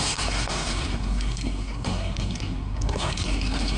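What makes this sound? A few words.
cat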